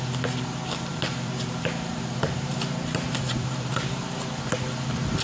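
A basketball being dribbled, bouncing about every two-thirds of a second, over a steady low hum.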